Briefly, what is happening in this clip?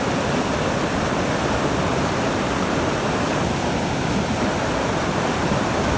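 Fast glacial-meltwater whitewater rushing over a rocky riverbed: a steady, unbroken rushing noise.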